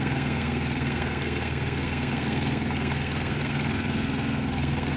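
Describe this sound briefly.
Engine of a small self-contained movable backhoe running steadily while its hydraulic arm digs soil.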